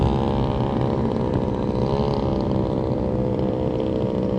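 Small outboard motor on an inflatable dinghy running steadily under way, its pitch wavering briefly about two seconds in.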